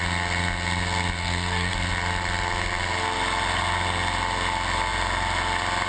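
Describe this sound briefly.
Paramotor engine and propeller running loudly and steadily through a take-off and climb.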